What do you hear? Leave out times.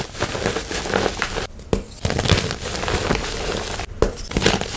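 Hands squeezing and crushing blocks of gym chalk: a continuous, irregular crunching and crumbling, thick with small sharp cracks as the blocks break apart in the fingers.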